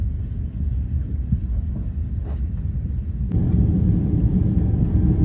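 Airliner cabin noise: a steady low rumble that grows louder and fuller about three seconds in.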